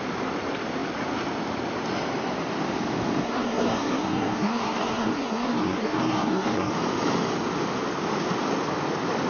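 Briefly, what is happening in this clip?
Sea surf breaking over and washing among rocks: a steady rush of water and foam with no single crash standing out.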